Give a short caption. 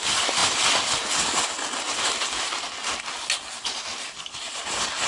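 Paper towel rustling and crinkling as it is rubbed over a pair of eyeglasses to dry them.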